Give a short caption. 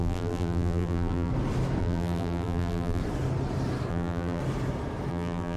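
Sound-design drone: a dense, steady rumbling whoosh with a low hum held underneath, accompanying a swirling vortex effect.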